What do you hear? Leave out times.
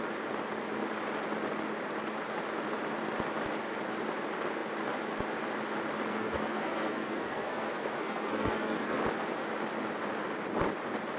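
Skua FPV wing in flight: its electric motor and propeller hum at a constant pitch under a steady rush of wind over the onboard camera.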